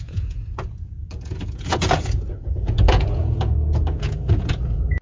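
Metallic jangling and irregular clicks, like keys being handled, over a low steady rumble inside a car; everything cuts off abruptly about four and a half seconds in.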